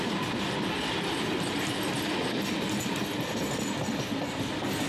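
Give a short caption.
Heritage passenger carriages rolling past at speed.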